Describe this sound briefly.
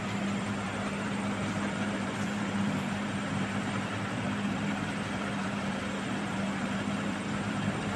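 Panasonic F-560Z2 56-inch industrial ceiling fan running at full speed: a steady rush of air from the spinning blades over a steady low motor hum.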